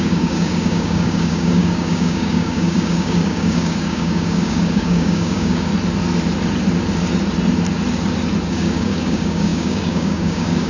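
A steady low machine-like hum, with a faint rhythmic hiss of milk squirted by hand from a water buffalo's teats into a steel bucket.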